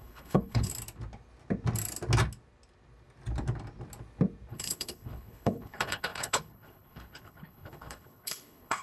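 Ratchet wrench clicking and metal hardware clinking as an M8 bolt is tightened into a plus nut in a truck bed, in short irregular bursts with pauses between.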